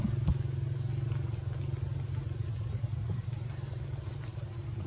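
Steady rain hissing on the forest leaves, with a steady low drone underneath and a few faint ticks of drops.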